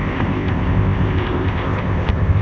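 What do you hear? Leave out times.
Car engine and road noise heard from inside the cabin while driving through a road tunnel: a steady low drone over a dense rush of tyre and road noise.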